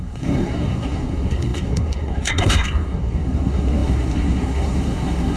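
BMX wheels and bike parts being loaded into the back of a car: a single sharp clank about two and a half seconds in, with a few light ticks just before it, over a steady low hum.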